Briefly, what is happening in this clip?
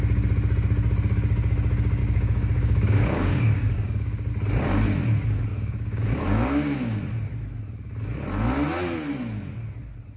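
Kawasaki Ninja 250SL's single-cylinder engine through a LeoVince aftermarket muffler.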